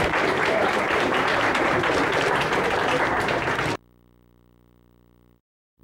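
Audience of students applauding, a dense patter of many hands clapping, cut off suddenly about three and a half seconds in.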